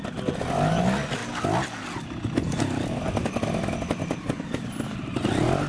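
TRS trials motorcycle engine revved in short rising bursts as the bike climbs and hops over rocks, with sharp knocks and clatter of the bike on stone.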